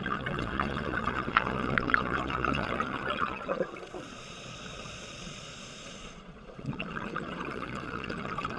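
A scuba diver breathing through a regulator underwater. Loud gurgling, crackling bubbles of an exhalation come first, then a quieter hiss of inhalation through the regulator from about three to six seconds in, then exhaled bubbles again.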